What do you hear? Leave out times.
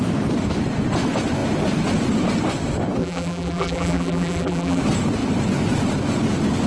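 Meter-gauge passenger train running along the track, heard from a carriage window: a steady rumble of wheels on rail with occasional clacks.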